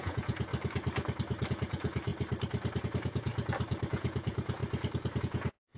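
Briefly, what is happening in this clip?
Small engine of an outrigger fishing boat running steadily, a fast, even putter.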